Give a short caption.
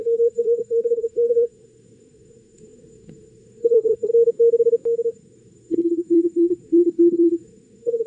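Morse code (CW) tones from a simulated contest exchange at around 38–45 words per minute. Short keyed groups alternate between two pitches as the two radios take turns.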